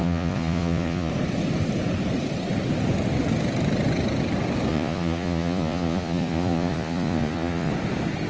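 Heavy ocean surf breaking offshore and washing up a sand beach, a steady low rush of water.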